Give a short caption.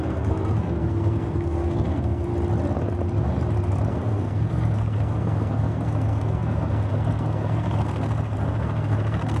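Two drag-racing Camaros' V8 engines, one of them supercharged, idling steadily at the starting line.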